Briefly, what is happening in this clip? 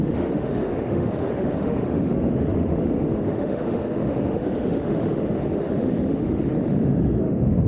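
Airflow over a camera microphone during a tandem paraglider flight.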